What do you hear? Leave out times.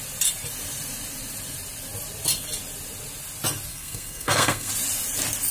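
Corn, capsicum and tomato sizzling in a metal frying pan just after a little water has been added, while a wooden spatula stirs and scrapes through them. Several sharp knocks of the spatula or spoon against the pan ring out.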